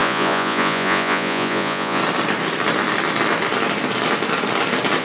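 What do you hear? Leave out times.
Many firecrackers and fireworks going off at once across the town, merging into a steady, dense crackling din.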